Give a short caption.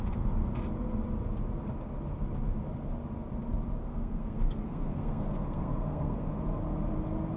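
BMW E46 330Ci's 3.0-litre straight-six heard from inside the cabin at track speed, over steady road and wind noise.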